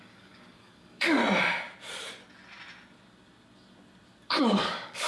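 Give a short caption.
A man breathing hard and sharply as he braces for a set of weighted dips.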